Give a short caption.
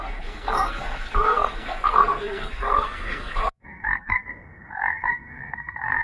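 A run of animal calls dominated by frog croaking.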